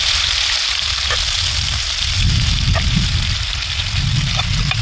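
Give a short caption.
Steak pieces sizzling in a cast-iron skillet over a charcoal grill, with metal tongs clicking against the pan as the meat is stirred and turned. A low rumble comes and goes underneath.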